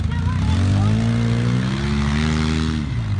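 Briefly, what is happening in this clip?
Polaris RZR 800 side-by-side's twin-cylinder engine revving up and holding high revs under load as it climbs a steep dirt hill.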